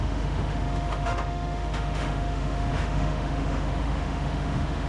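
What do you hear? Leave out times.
Diesel engine of a Takeuchi TL8R2 compact track loader running steadily as it carries a load.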